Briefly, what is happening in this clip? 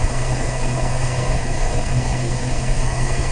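Beechcraft Baron G58's twin six-cylinder Continental IO-550 piston engines and propellers running steadily in flight, a constant low drone heard inside the cabin.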